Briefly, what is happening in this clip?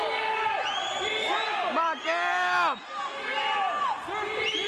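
Many voices shouting and cheering over one another in an echoing gym, with thuds and sneaker squeaks on the wrestling mat.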